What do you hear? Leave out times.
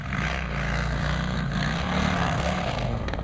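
Chopper motorcycle engine revving hard while the rear wheel spins in loose dirt.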